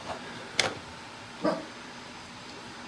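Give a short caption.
A dog barking in short separate barks, four or so.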